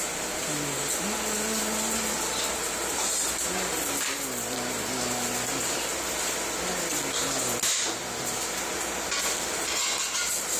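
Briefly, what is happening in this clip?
Eggs frying in a skillet with a steady sizzle, broken by a few sharp clinks and knocks of a metal spatula and a plate against the pan and countertop.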